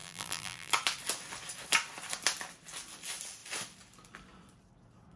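Plastic snack packaging crinkling and rustling, with light irregular clicks and knocks, as items are handled over a cardboard box; it dies down about four and a half seconds in.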